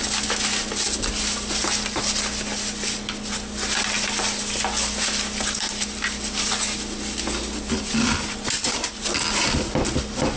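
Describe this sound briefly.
Loaded magazine bandoliers being lifted out and pushed back into a large metal 40 mm ammo can: fabric rustling with scattered irregular knocks and clicks of the magazines and buckles against the can.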